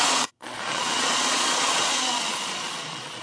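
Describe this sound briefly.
Ninja single-serve blender motor running at full speed, chopping a thick mix of pulled pork and cream cheese.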